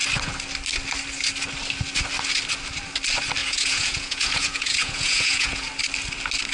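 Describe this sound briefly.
Skis, boots and poles crunching, scraping and clacking on packed snow in many irregular clicks while skiers shuffle at a standstill, over a steady low hum.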